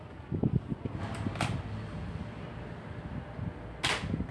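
M799 spring-powered airsoft rifle firing: a sharp snap about one and a half seconds in and a louder one about four seconds in, with fainter clicks around them, over a steady low rumble.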